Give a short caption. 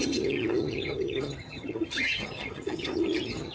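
Fischer's lovebirds chirping in short, high calls among many sharp ticks of pecking at leaves.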